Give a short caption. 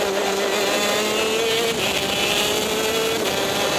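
TM K9C 125 cc two-stroke shifter kart engine running hard at high revs, heard from on board the kart.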